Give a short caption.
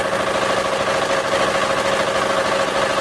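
The engine of a wooden river boat runs steadily under way, an even, unbroken drone with a steady hum in it.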